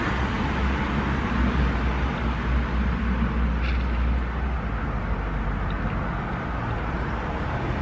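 Steady outdoor background noise: an even hiss with a low hum underneath, like distant traffic.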